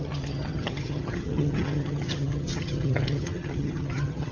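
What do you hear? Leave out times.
Muffled, indistinct voices of people talking as they walk, with scattered light clicks of footsteps on a paved path.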